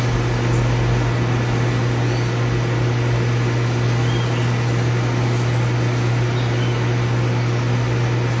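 Reef aquarium pump running: a steady low hum with a faint even hiss.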